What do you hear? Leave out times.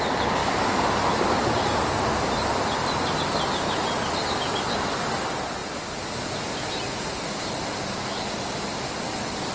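Steady summer rain shower hissing down on grass.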